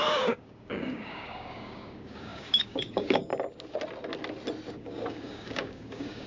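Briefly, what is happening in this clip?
A ratchet chain binder being worked to tighten a tie-down chain, its pawl clicking over and over, with heavy rusty chain links clanking against the trailer.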